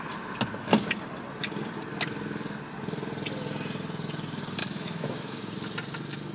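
A few sharp taps and clicks as a hot sauce bottle is shaken over a fried chicken wing, then a steady low hum in the car cabin.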